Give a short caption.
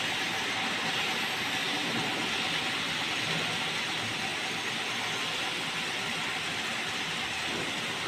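Sawmill band saw running with a steady, unbroken mechanical noise.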